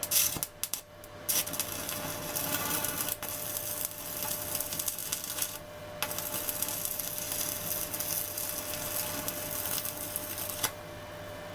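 Stick (MMA) welding arc from an inverter welder crackling as the electrode fills a hole blown through thick steel box section. The arc breaks off briefly twice and goes out about ten and a half seconds in.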